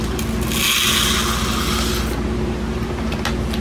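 Diamond-painting drills, tiny plastic beads, pouring from a plastic bag into a plastic jar: a soft rush of many small pieces that starts just under a second in and lasts about a second and a half. A faint click follows near the end.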